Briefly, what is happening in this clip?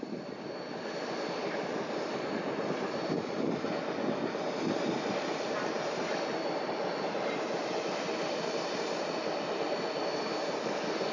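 D&SNG 493, a K-37 2-8-2 narrow-gauge steam locomotive, working steam as it approaches with a freight train: a steady rough exhaust.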